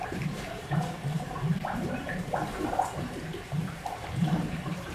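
Bubbling water sound: a dense run of quick, irregular blips.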